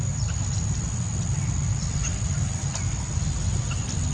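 Outdoor ambience: a steady high-pitched insect drone over a low rumble, with a few short chirps and squeaks here and there.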